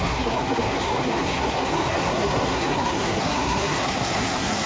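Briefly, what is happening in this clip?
Indian Railways express passenger coaches passing close by at speed, their wheels clattering steadily over the rail joints in a loud continuous rush.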